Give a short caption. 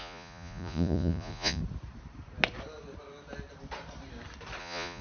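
Handling noise of a hand-held phone being moved about.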